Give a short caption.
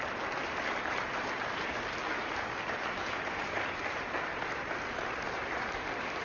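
A large audience of about 300 people applauding in a standing ovation.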